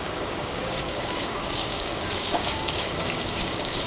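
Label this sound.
water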